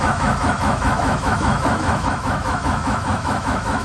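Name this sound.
car engine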